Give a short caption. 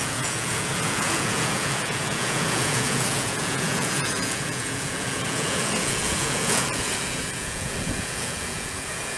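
Long freight train of Eaos open-top coal wagons rolling past.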